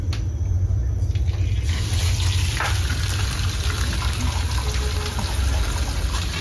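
A whole giant gourami going into a pan of hot oil to deep-fry. The oil starts sizzling suddenly about one and a half seconds in and keeps sizzling steadily, over a low steady rumble.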